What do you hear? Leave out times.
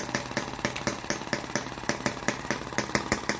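Small brass single-cylinder model engine (Model M12) running steadily at idle, a quick, even train of sharp firing strokes that goes on without a break.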